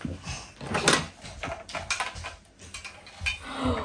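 Light clicks and taps of small plastic parts of a ring-light vlogging kit being handled and fitted together, irregular and quiet.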